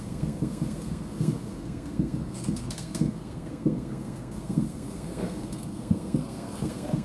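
SMRT C751B metro car running along the track, heard from inside the car: a steady low rumble with irregular thuds and knocks from wheels and running gear, and a few light clicks about two and a half seconds in.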